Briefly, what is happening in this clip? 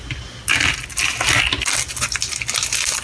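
Floam slime packed with tiny styrofoam beads crackling and crunching as hands poke, press and stretch it: an irregular run of small pops and crinkles that comes and goes with each squeeze.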